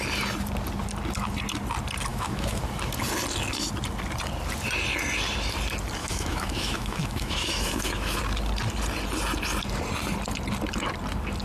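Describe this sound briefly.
Several people eating braised spicy seafood: wet chewing and slurping, with scattered light clicks of chopsticks on bowls and plates.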